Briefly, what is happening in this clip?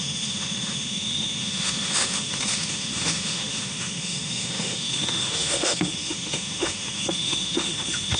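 Insects chirring in one steady high tone, with scattered small clicks and crackles as people eat, over a faint low hum.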